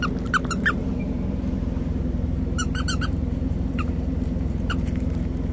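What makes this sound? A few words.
squeaky toy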